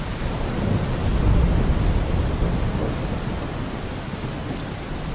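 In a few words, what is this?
thunderstorm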